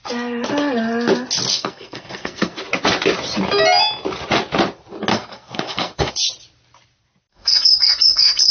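Cardboard box and plastic toy parts being handled and unpacked: a run of clicks and rustles. Near the end comes a quick series of short high chirps.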